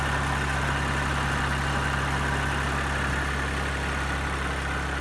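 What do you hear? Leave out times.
Kubota L2601 compact tractor's diesel engine idling steadily, a constant low hum.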